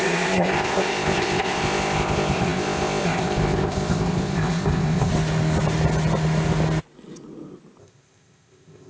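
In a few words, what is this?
engine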